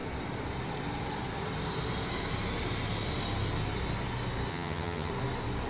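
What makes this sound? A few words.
traffic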